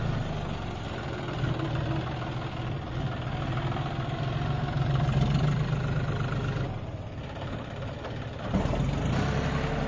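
John Deere tractor's three-cylinder diesel engine running steadily with a fully loaded trolley hitched. It goes a little quieter for a second or two near the end, then comes back suddenly.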